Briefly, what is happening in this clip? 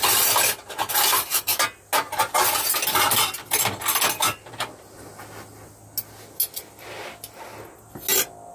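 Meal sounds: scattered clinks and taps of cutlery and dishes on a metal food tray.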